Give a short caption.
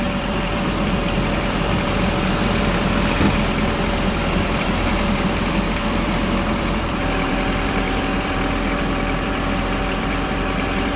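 Riding lawn mower engine running steadily at idle.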